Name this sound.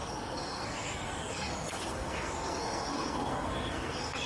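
bird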